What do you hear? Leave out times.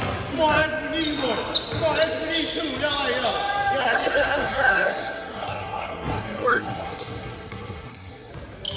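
A basketball bouncing on a hardwood gym floor, mixed with players' voices, all echoing in a large gymnasium.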